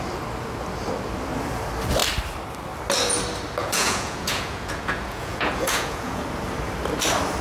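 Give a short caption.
Golf balls being struck off range mats: about nine sharp club-on-ball cracks from full swings, spread unevenly.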